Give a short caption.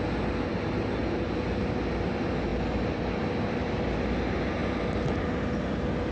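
Boeing 737-800's CFM56 jet engines at low taxi power, heard from a distance as a steady rumble with a faint steady hum.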